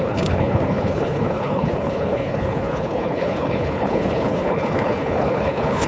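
Steady jet-aircraft noise at an airport: an even rumble with no clear rise or fall, and one or two faint sharp ticks.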